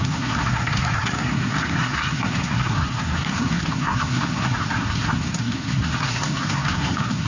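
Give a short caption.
Pot of chicken and vermicelli noodle soup at a full boil: steady bubbling with many small pops, over a steady low hum.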